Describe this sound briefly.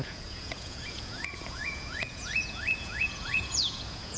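A bird calling.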